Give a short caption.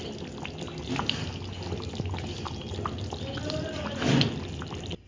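Chicken and potato curry bubbling as it simmers in the pan, a steady crackle of small pops in the thick gravy.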